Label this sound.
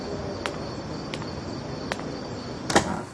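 car door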